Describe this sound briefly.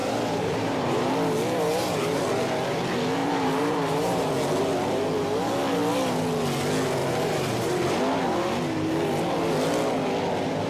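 Several non-winged sprint cars' V8 engines running loud and continuous at speed during hot laps. Their pitch keeps rising and falling as the drivers lift and get back on the throttle through the turn.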